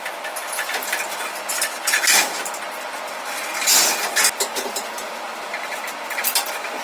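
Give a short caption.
Scattered light clicks and rattles of black plastic chain segments being handled and an aluminium stepladder being climbed.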